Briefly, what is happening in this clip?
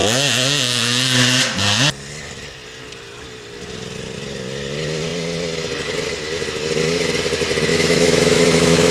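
Dirt bike engines revving on a trail as riders pass close by, the pitch swinging up and down with the throttle.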